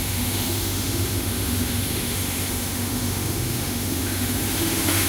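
100-watt CO2 laser cutter running a cut through 18 mm plywood: a steady hum with an even hiss from the running machine.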